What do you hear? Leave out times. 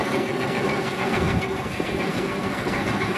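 A small river boat's motor running steadily, heard from on board the moving boat, with a fast, even beat.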